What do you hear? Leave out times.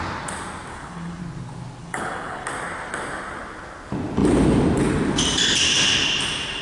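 Table tennis rallies: the celluloid-type ball clicking on bats and table in quick exchanges.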